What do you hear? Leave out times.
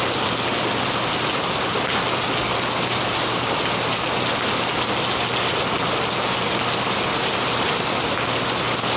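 Steady rain.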